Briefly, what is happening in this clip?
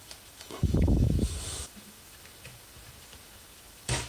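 Handling noise as a mechanical micropipette is picked up and worked at a bench.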